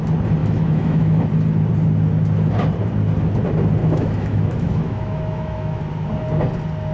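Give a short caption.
JR West Haruka limited express (281 series electric train) running, heard from inside the passenger car: a steady low rumble of wheels on rail with scattered clacks.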